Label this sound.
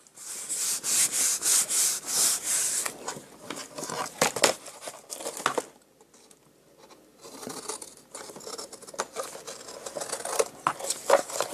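paper rubbing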